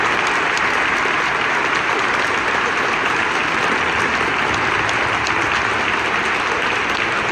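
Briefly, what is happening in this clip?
Audience applauding steadily, a dense, even clapping that neither builds nor fades.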